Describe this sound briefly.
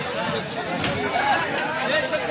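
Several men's voices talking over one another, indistinct chatter with no single voice standing out.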